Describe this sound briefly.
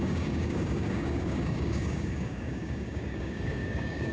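Tank cars of a CSX freight train rolling past.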